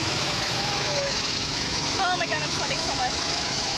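Steady rushing air noise on the ride-mounted microphone as the Slingshot catapult ride's capsule swings, with a few short vocal sounds from the riders in the middle.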